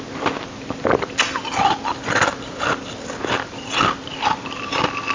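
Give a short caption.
Ice cubes being crunched and chewed between the teeth: a run of irregular sharp crunches and cracks, close to the mouth.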